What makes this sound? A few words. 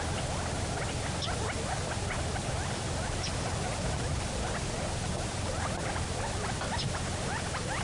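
bird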